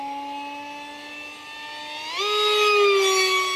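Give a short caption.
Electric park jet's Fasttech 2212/6 2700 Kv brushless outrunner motor spinning an RC Timer 6x3x3 three-blade carbon prop.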